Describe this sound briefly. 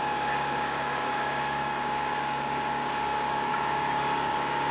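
A sailboat's auxiliary engine running steadily at constant speed while motoring, a loud even drone with a fixed pitch.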